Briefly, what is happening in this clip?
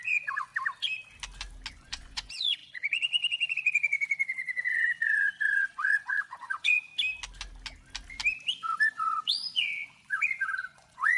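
White-rumped shama (murai batu) singing: a continuous run of varied whistled phrases and quick chattering notes, mixed with sharp clicking notes.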